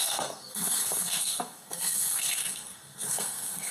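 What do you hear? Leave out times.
Metal spatula scraping toasted pumpkin seeds across a clay comal toward a bowl, in repeated scraping strokes with the dry seeds rattling.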